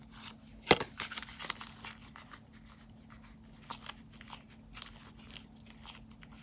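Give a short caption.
Trading cards being handled: faint, scattered rustling and small clicks.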